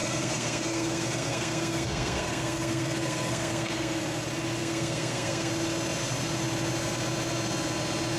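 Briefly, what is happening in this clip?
Cordless drill running a cutter through a tubular trike cross member clamped in a notching fixture, drilling its holes and coping the ends. The cut gets harsher and brighter in spells.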